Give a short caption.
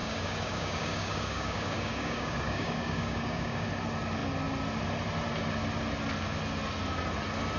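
Komatsu PC150-5 hydraulic excavator working under load: a steady diesel engine note, with hydraulic whine that rises and falls in pitch as the boom, arm and bucket dig and swing.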